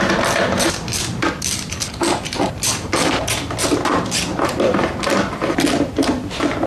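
Metal bolts and a hand tool being worked off a plastic timing belt cover: a run of irregular sharp clicks and clinks, several a second.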